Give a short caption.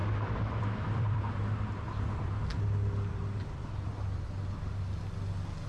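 Street traffic.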